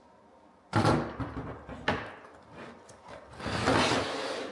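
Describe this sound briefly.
A power-station battery pack being pulled out of its hard plastic housing tray and set upright on a table.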